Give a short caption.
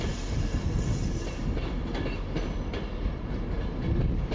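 Steam locomotive 35028 Clan Line, a rebuilt Merchant Navy class, moving slowly with its train over pointwork.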